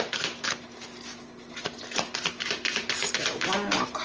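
A deck of tarot cards being shuffled by hand: rapid, crisp card clicks that ease off about a second in and pick up again from about two seconds.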